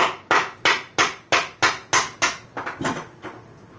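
Rapid, evenly spaced knocks of a tool striking a finned metal heat sink glued to a circuit board, about three a second, growing weaker after about three seconds: the heat sink is being knocked loose from its heavy adhesive.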